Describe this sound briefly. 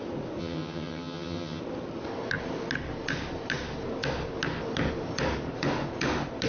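A low steady hum.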